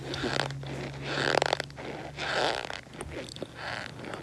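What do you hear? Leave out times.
A person chewing and crunching hard chunks close to the microphone.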